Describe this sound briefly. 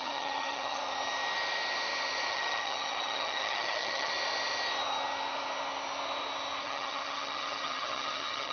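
Electric heat gun, a Harbor Freight unit of about 1600 watts, running steadily: a continuous blowing rush with a motor hum and a thin whistle that comes and goes. It is blowing hot air to shrink heat-shrink tubing over a PL-259 coax connector.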